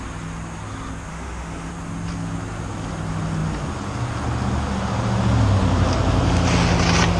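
A low, steady engine drone that shifts in pitch about halfway through and grows louder. Near the end come brief rushes of hiss as the approaching mountain bike rolls over rock.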